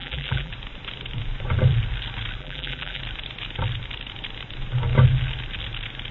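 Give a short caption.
Single racing scull rowed at a slow, steady rate.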